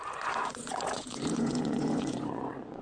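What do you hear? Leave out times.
Crunching and chewing, a quick run of sharp crunches, as a puppet gobbles cat food from a can.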